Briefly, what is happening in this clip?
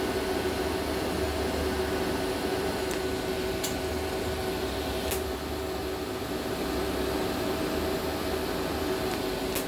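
TIG welding arc running on the seam of a sheet-metal egg-shaped fuel tank: a steady hiss with a constant hum, and a few faint clicks along the way.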